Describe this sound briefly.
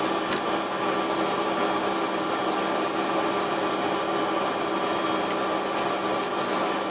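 Steady hum with several fixed tones from a parked Tu-204's onboard systems, heard inside the cabin, with a few faint clicks and rustles.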